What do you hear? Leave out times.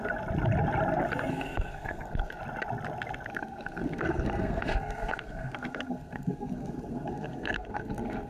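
Underwater sound of a scuba diver's regulator: bubbles gurgling out in surges that rise and fall with each breath, muffled through the camera housing.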